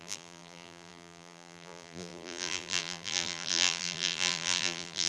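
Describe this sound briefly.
Metal spoon stirring a mixture of sand and iron filings in a small glass dish.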